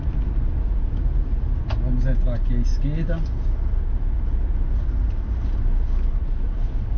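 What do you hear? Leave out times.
Troller 4x4's engine and road noise heard from inside the cabin while driving through town.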